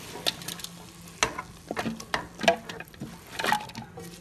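A spatula scraping freshly stir-fried vegetables out of a pan into a glass bowl: irregular scrapes and light clicks as the vegetables tumble in, dying away near the end.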